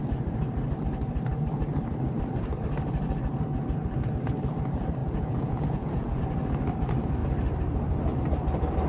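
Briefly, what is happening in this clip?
Miniature railway train running along the track, heard from the front of the train: a steady rumble of wheels on rail with rapid clicking and a faint steady whine.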